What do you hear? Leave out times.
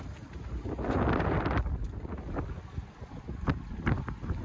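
Strong wind buffeting the microphone aboard a small open motorboat, a dense low rumble that swells and eases in gusts.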